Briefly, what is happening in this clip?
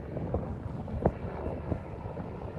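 Wind buffeting the microphone over the steady sound of a helicopter in flight, with irregular thumps from the gusts.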